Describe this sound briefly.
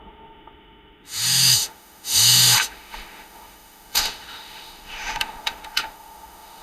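A single shot from a moderated Baikal .410 Hushpower shotgun.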